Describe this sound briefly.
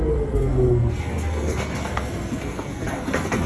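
Electric automated people-mover train slowing down, its motor whine falling steadily in pitch over a low running rumble.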